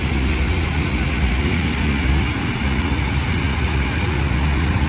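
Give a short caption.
Loram rail grinder train passing while grinding: its diesel engines run under a loud, steady grinding noise from the grinding stones on the rails.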